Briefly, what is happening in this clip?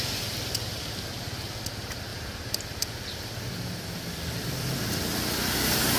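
Cars passing on a rain-wet road, their tyres hissing on the water.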